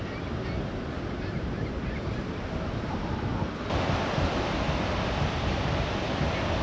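Strong wind on the microphone over the wash of surf breaking on a beach. About three and a half seconds in, the sound changes abruptly to louder, hissier surf.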